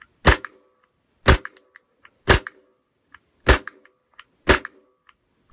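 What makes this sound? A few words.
airsoft pistol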